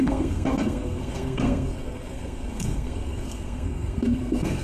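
A metal spoon clinking and knocking against a steel cooking pot while chicken pieces are spooned onto rice: half a dozen sharp, irregular clinks.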